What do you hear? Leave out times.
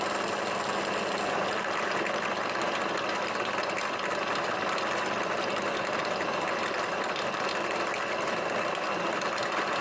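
A cheap drill press's motor running steadily while its bit drills a hole through a small wooden ball.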